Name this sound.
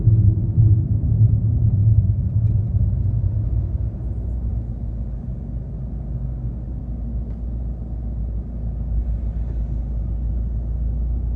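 car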